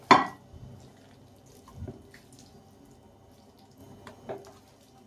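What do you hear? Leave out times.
A wooden spoon scraping sauce-coated noodles out of an enamelled pan into a glass baking dish, with wet slops as they drop. There are about five sharp knocks of spoon against pan and dish.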